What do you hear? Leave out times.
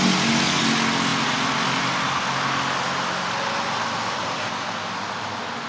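A passing engine.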